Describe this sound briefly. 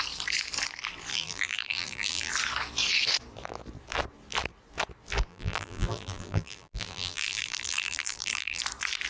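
Hands rubbing and squeezing thick facial-cleanser foam close to the microphone: wet squishing and crackling of bubbles.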